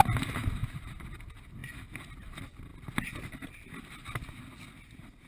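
A runner's body, shoes and gloves hitting and climbing a steep wooden obstacle wall: a loud thump and a cluster of knocks at the start, then scuffing with occasional single knocks while climbing.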